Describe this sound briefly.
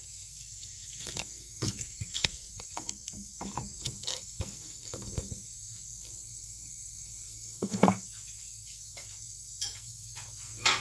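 Scattered metallic clinks and knocks of hand tools against metal while 13 mm bolts are being undone on a car's exhaust downpipe.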